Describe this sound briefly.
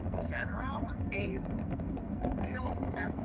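Steady road and engine rumble inside a moving car's cabin, with a woman's voice over it most of the time.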